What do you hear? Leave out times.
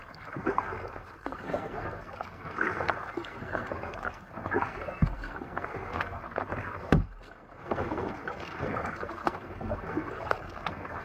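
Kayak paddling: the paddle splashing and dripping water on each stroke, with water washing along the hull and a few sharp knocks.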